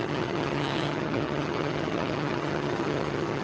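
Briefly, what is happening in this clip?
A ship's diesel engine running at a steady speed: a constant low hum whose pitch barely changes.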